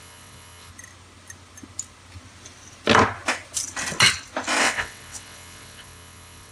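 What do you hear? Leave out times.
Knocks and clicks of small plastic parts handled on a cutting mat.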